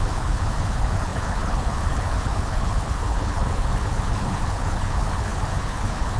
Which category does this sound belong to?
Soundscapes > Nature